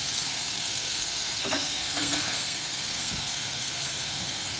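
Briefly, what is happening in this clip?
Sliced onion sizzling steadily in hot oil in a frying pan.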